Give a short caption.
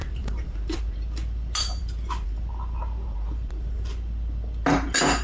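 Metal spoon and chopsticks clinking and scraping against ceramic plates and bowls while eating: a scattered run of light clicks.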